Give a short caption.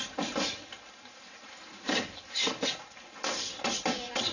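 Sharp smacks of taekwondo kicks striking a hand-held foam kick shield, one after another and often two in quick succession, about a dozen in all.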